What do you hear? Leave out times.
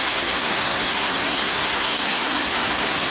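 Man-made waterfall: water pouring and splashing down a wall of stone columns in a steady, even rush.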